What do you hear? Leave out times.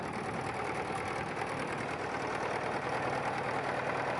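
1954 Fordson Major's four-cylinder diesel engine idling steadily.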